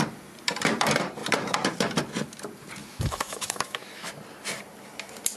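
Handling noise from the opened hard drive and its cables: a rapid string of clicks and knocks for about two and a half seconds, then a single low thump about three seconds in, over a faint steady hum.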